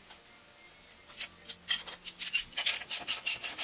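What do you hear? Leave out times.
A 21 mm socket unscrewing the lower ball-joint nut from the front control arm of a Citroën Grand C4 Picasso. A few separate clicks come first.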